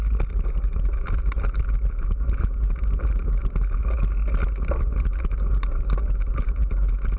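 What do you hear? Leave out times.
Mountain bike rolling over a loose gravel track, picked up by a bike-mounted camera.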